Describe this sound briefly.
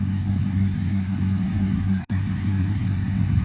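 Kubota DC70 combine harvester's diesel engine running steadily, a constant low hum.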